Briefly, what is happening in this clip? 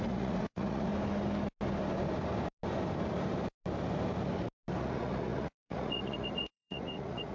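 Light aircraft's piston engine and propeller droning in the cockpit, its note shifting in pitch a few times.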